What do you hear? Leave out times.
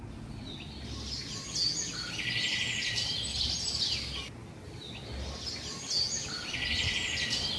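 Birdsong.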